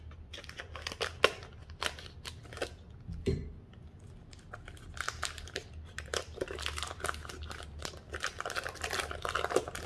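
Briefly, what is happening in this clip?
Clear plastic bags crinkling as slime is squeezed out of them by hand, along with sticky crackling and popping of slime being pressed.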